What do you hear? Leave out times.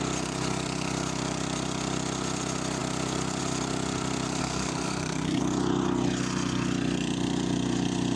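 Small engine of a two-wheel walk-behind tractor running steadily as it drives along and heads up a slope.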